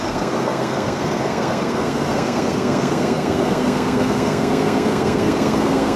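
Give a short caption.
Aprilia Tuono V4 1100 motorcycle under way at road speed: a steady rush of wind with the V4 engine running underneath.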